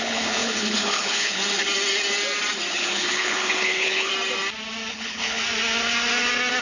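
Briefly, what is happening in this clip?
KZ125 shifter kart's 125 cc single-cylinder two-stroke engine at high revs, its note climbing in pitch and dropping back at each gear change, several times over.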